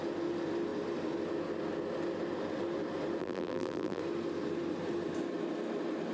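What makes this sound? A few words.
spray booth fan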